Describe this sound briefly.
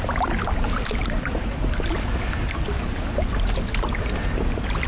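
Kayak paddle strokes on calm water: irregular small splashes, drips and light knocks as the blades dip in and out, over a low, steady rumble.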